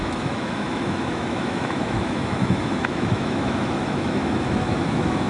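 Steady rushing noise inside an airliner cabin: the even hiss and rumble of the ventilation and engines, with a couple of faint clicks in the middle.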